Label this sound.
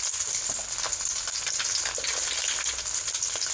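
frying egg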